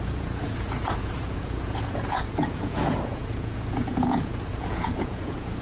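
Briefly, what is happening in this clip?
Small carving knife whittling a basswood figure: irregular short paring cuts and scrapes, each a brief snick of the blade through the wood.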